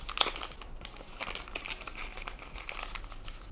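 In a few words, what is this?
wrapping paper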